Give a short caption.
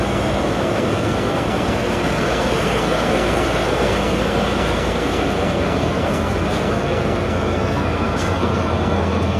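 Tugboat's diesel engine running steadily while towing a coal barge, heard on deck as a constant mechanical rumble with water noise.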